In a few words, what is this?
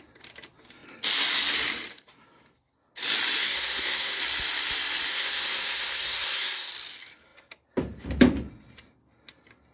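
electric ratchet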